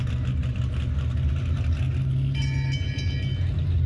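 A loud, steady low rumble like a vehicle engine running, with a brief set of high ringing tones a little past the middle.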